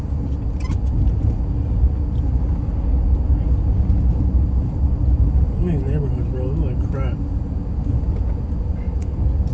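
Steady low road and engine rumble heard inside the cabin of a moving vehicle.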